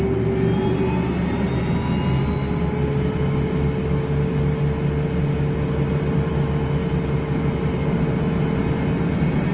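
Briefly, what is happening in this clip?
Fokker 100's rear-mounted Rolls-Royce Tay turbofans heard from inside the cabin beside the engine, running steadily as the jet lines up on the runway.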